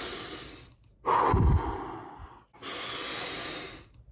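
A man taking deep, audible breaths, four in a row with short pauses between them; the second exhale starts with a brief low voice. He is short of wind after sweating.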